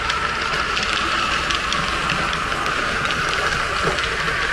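Model double-deck regional train rolling past on a Märklin layout: a steady whirr of motor and wheels on the rails, with many light clicks.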